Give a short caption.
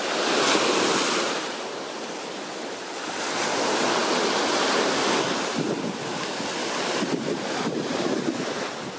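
Small Black Sea waves breaking and washing up on the beach.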